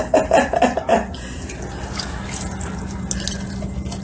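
Shallow water in a kitchen sink stirred by small rodents wading in it: faint splashing and drips over a steady low hum. Near the start, a person's voice in a quick run of short, loud bursts.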